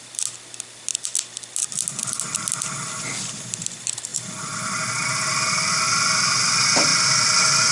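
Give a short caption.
The universal AC/DC motor of a 1970s Hoover Constellation vacuum cleaner, run from a 9-volt battery.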